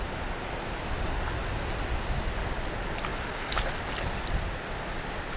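Cold, gusty wind buffeting the microphone, a steady low rumbling rush, with a few faint ticks about four seconds in.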